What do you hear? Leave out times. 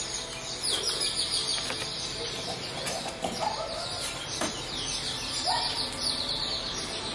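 Background chorus of rapid high chirping calls, over which about five short, lower calls stand out as the loudest sounds, along with a few light clicks.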